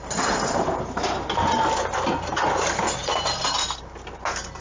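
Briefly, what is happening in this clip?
Scrap metal being unloaded by hand: irregular clanks, clinks and rattles as metal pieces, wire racks and tubing are handled and tossed onto a scrap pile.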